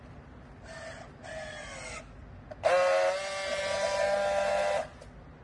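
Battery-powered handheld strapping tool on plastic strap: two short motor whines that fall in pitch as it tensions the strap, a click, then a loud steady buzz for about two seconds as it friction-welds the strap seal, cutting off suddenly.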